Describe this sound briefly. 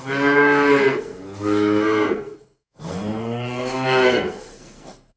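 Cow mooing.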